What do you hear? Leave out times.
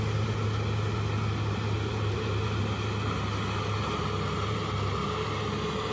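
Kubota M6040SU tractor's four-cylinder diesel engine running steadily while the tractor tills and pushes flooded, muddy paddy soil.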